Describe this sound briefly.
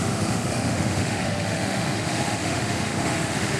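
Small single-cylinder-type garden tractor engines running hard under load while dragging a weighted pulling sled. The engine note holds fairly steady.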